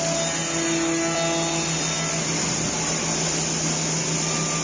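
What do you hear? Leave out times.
Bacci Master CNC machining centre milling a curved wooden chair part: a steady high-pitched hiss and a low hum from the running spindle, with short tones that come and go as the cutter works the wood.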